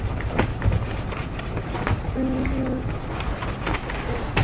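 Rapid back-and-forth scribbling of a coloring tool on paper, a steady scratchy hiss of many quick strokes with a few sharper taps.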